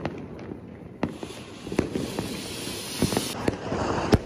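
Firecrackers going off: scattered sharp bangs throughout, with a firework hissing for about two seconds from just over half a second in, and one loud bang about four seconds in.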